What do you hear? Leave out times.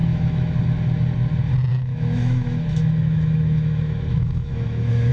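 A 2003 Nissan 350Z's 3.5-litre V6, heard from inside the cabin, running hard at racing pace. Its note rises in pitch several times and drops back sharply between the rises, as the car accelerates and shifts up through the gears.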